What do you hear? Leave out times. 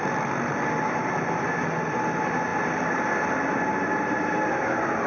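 Many motorcycle engines running in a steady, dense noise as a long column of motorcycles rides past inside a road tunnel.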